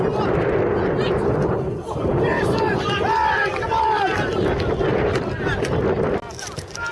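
Players shouting to one another during an amateur football match, over a steady, loud rumbling noise that drops away about six seconds in.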